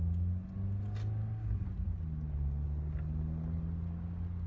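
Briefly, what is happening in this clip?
Toyota Celica ST202 GT's 2.0-litre 3S-GE four-cylinder engine heard from inside the cabin while driving. The revs rise and fall several times as it pulls through the gears.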